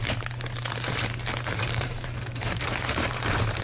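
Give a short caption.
Thin plastic parts bags crinkling and rustling continuously as a plastic model kit sprue is worked into one and a small bag of clear parts is handled.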